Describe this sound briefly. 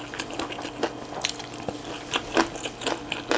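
Close-miked eating sounds: a person chewing and biting a mouthful of chewy Chinese glass noodles and beef brisket, a steady run of sharp, wet clicks.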